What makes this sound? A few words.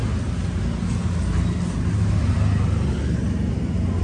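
traffic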